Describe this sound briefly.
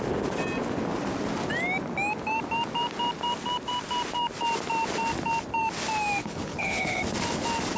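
Paragliding variometer beeping rapidly in its climb tone, which signals lift.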